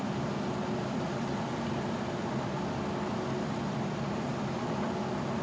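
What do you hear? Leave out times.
A JCB backhoe loader's diesel engine runs steadily under load while the backhoe arm digs and dumps soil and rock.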